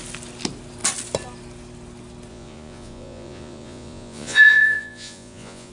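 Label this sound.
baseball bat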